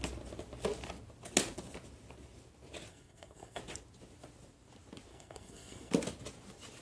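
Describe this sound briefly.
Action-figure packaging being opened by hand: cardboard box and clear plastic tray rustling and crinkling.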